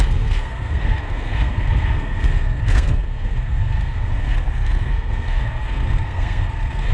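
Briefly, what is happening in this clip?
Wind buffeting the microphone of a camera riding along on a moving bicycle, a loud, steady low rumble, with a faint steady whine and a few sharp clicks from bumps in the ride.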